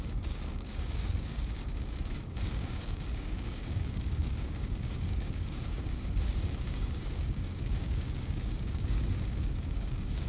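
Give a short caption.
Heavy rain falling on a car's windscreen and roof, heard inside the cabin over the steady low rumble of tyres on a wet road.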